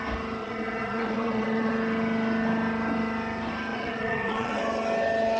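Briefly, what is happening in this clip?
Horizontal hydraulic baler for wood chips running.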